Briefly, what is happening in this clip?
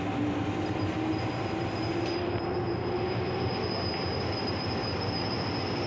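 MTR M-Train metro train running between stations with a steady rumble of wheels on rail.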